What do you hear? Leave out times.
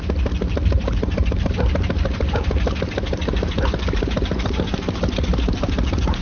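Small inboard gasoline engine of a Dispro (disappearing propeller) boat running, a rapid, even putt-putt of firing strokes over a steady low hum.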